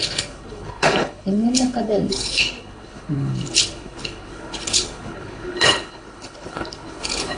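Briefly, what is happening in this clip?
Metal garlic press being squeezed, opened and knocked about over a bowl, giving a run of sharp metallic clicks and clinks at irregular intervals.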